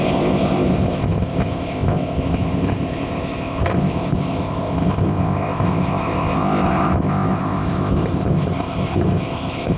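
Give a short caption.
Tour boat's engine droning steadily underway, with wind buffeting the microphone.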